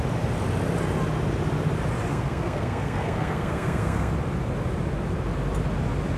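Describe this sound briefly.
Steady street traffic of motorbikes and cars passing on a busy road.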